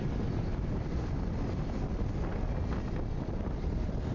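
Wind buffeting a phone's microphone on a moving motorcycle, a loud steady low rumble.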